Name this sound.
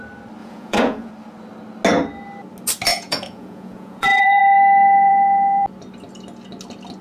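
glassware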